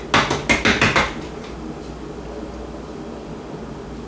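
Several quick knocks of a hand tapping on the clear plastic lid of a small electric coffee grinder full of ground flax seeds, bunched in the first second and a half; after that only a low steady background.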